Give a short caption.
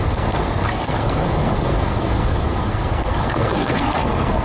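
Kayak paddle strokes: the blades dip and splash in river water.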